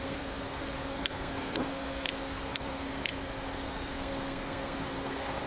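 Five mouse clicks about half a second apart, over the steady hiss and low hum of the recording microphone.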